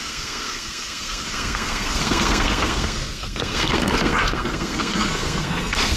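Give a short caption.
Mountain bike descending a rough, muddy trail: the bike clatters and rattles in quick, irregular knocks over a steady rushing noise.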